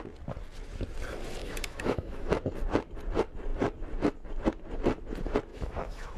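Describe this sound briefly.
Crunching and chewing of frozen passion fruit ice in the mouth: a rapid, unbroken run of crisp crunches as the ice is bitten and ground.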